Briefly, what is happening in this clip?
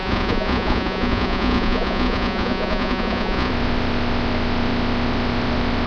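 Steady low hum over a background hiss: room tone.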